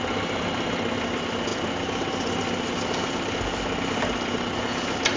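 Scroll saw running steadily, its motor humming and blade reciprocating, with no cutting. A light tap of a wooden piece sounds about five seconds in.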